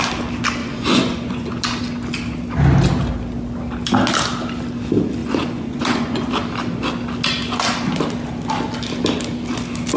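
Eating sounds while picking apart a cooked mud crab by hand: irregular clicks and crackles of crab shell being pulled and broken, with wet chewing and mouth noises.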